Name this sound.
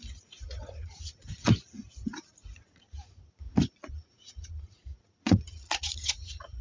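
hoe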